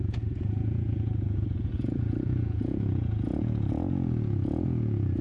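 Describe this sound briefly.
A 125cc pit bike's single-cylinder engine running under the rider on a gravel track, with gravel crunching and clattering under the tyres.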